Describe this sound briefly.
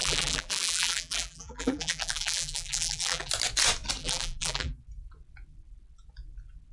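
Shiny foil wrapper of a Panini Hoops Premium Stock basketball card pack being torn open and crinkled by hand.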